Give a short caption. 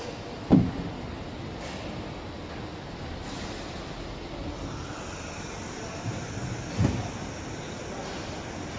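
Car assembly-line noise: a steady hiss of machinery with a few sharp clunks and knocks.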